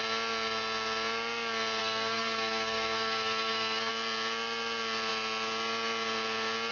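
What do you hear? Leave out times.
Ducted-fan powerplant of a V-Bat 3.0 model tail-sitter running steadily as it holds an autonomous hover, its pitch wavering slightly.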